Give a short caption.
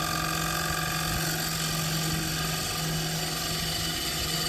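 Wood lathe spinning a cherry burl plate blank while a turning gouge cuts into it, a loud rough cutting noise over the lathe's steady hum.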